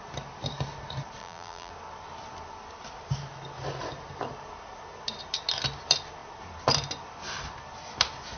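Light clicks and taps of miniature plastic and metal toy kitchen utensils being handled and slotted into a small plastic utensil stand, in scattered bunches, with the sharpest click about two-thirds of the way through.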